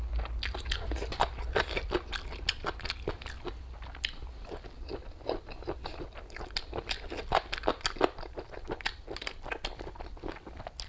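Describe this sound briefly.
Close-miked eating sounds: a person biting and chewing braised pig tail, a dense run of crunchy clicks from the mouth throughout.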